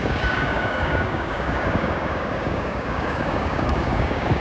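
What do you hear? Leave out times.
Jet noise from a Boeing 737 MAX 8 airliner's CFM LEAP-1B turbofans as it passes on final approach and lands.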